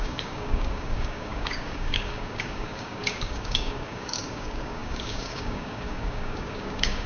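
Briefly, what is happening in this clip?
A person biting and chewing jokbal, Korean braised pig's trotters, close to the microphone: irregular short smacking clicks of mouth and teeth, scattered throughout.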